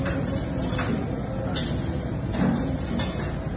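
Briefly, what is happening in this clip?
Steady low rumble of commercial kitchen machinery, with scattered light clicks and knocks from hands tearing open a baked crust and handling a steel serving bowl.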